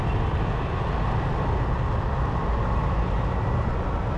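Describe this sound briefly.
Steady road and engine noise from riding a motorcycle through busy city traffic, with a few short vehicle horn toots.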